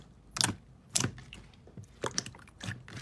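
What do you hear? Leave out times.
Glossy pink slime being pressed, poked and stretched by hand, giving irregular sharp pops and wet clicks.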